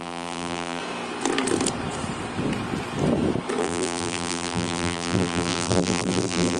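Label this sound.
garden hose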